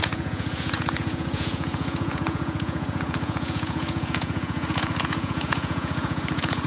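An engine runs steadily with a fast, even pulse, while dry leaves and twigs crackle and snap in scattered clicks as people tread and rummage through a pile of dry brush.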